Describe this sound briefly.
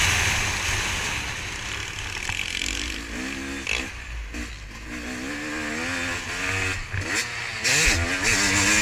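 Motocross dirt bike engine heard from on board, revving up and down through the gears under hard acceleration, with wind rushing over the microphone.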